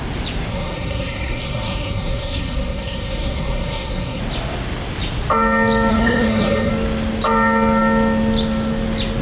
Stary Sącz, St. Clara of Assisi Cloister
bells at St. Clara of Assisi Cloister